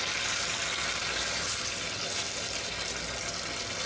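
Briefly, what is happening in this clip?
Yogurt-marinated chicken pieces sizzling in oil and butter in a frying pan while a wooden spatula stirs them.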